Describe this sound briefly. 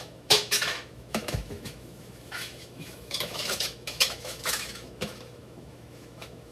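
A plastic hanging planter being handled: its hanger clicks and the pot knocks and scrapes in an irregular string of sharp clicks and rustles.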